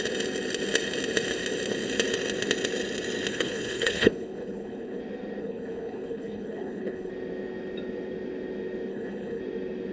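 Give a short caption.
Stick-welding arc running over a steady hum.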